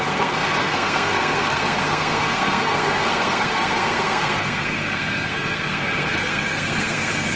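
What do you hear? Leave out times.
Ultrasonic cleaning tank running with its water circulation pump: a steady hiss of churning water and motor hum under several high, steady whining tones.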